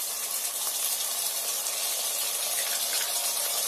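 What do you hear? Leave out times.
Ginger-garlic paste and sliced onions sizzling in hot oil in a pressure cooker pan: a steady frying hiss that grows a little louder.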